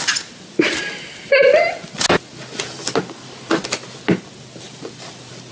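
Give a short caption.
A cat tussling with a cardboard tissue box on a desk: a string of sharp taps and scrapes.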